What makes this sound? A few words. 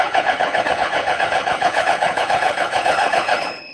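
motorcycle engine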